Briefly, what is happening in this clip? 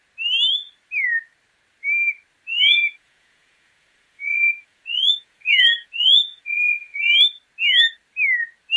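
A João-pinto troupial singing.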